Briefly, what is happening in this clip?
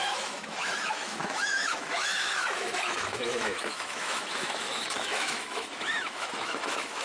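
Radio-controlled rally cars driving through snow, their motors giving short whines that rise and fall over a steady hiss.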